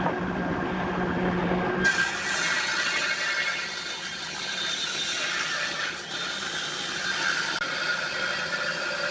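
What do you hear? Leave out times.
Stationary woodworking machines working a hardwood board.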